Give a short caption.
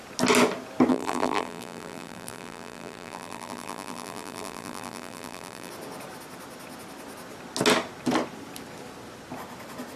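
Colored pencils scratching over paper in quick back-and-forth shading strokes.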